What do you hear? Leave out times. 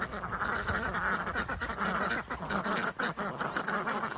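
A flock of domestic ducks keeps up a constant low quacking and clucking chatter, many calls overlapping, which their keeper takes for the clucking of happy excitement.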